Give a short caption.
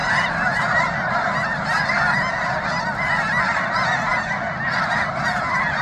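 A huge flock of snow geese calling at once: a steady, unbroken chorus of many overlapping high honks.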